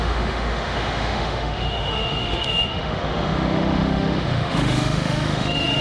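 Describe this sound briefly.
Steady noise of highway traffic passing below: engines and tyres of cars, motorcycles and buses.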